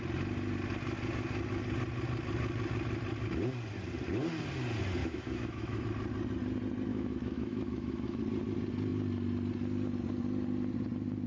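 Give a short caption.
A 2004 Yamaha R6's 600 cc inline-four being started.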